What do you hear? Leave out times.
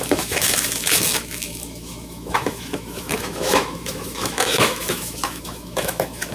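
Packaging crinkling and rustling as a cardboard box is handled and opened.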